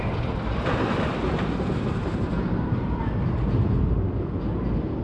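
Steel roller coaster train rumbling and clattering along its track, a little louder about a second in.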